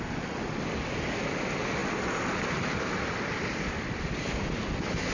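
Small ocean waves washing onto a sandy beach, the surf hiss swelling and easing in the middle, with wind buffeting the microphone.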